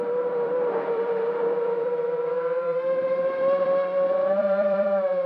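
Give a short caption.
FPV quadcopter's brushless motors whining at a fairly steady pitch, heard through the drone's own camera.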